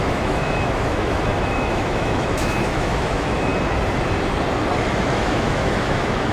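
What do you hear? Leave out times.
Steady, even rushing background noise of a large airport terminal hall.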